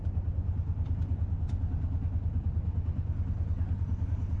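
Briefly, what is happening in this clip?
A tuk tuk's small engine runs steadily under way, heard from the open passenger seat: a low drone with a fast, even pulse that holds steady throughout.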